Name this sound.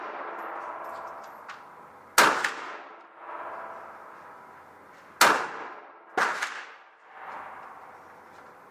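pistol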